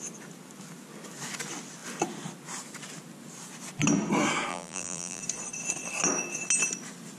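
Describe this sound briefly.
Metal hand tools clinking and knocking against the steel hydraulic fittings of a mini excavator's final drive motor, in irregular taps.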